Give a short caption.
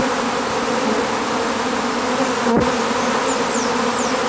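A large swarm of honeybees buzzing steadily as it settles into a wooden hive box: an even, low hum of thousands of wingbeats.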